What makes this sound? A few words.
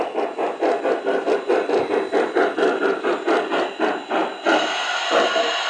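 model train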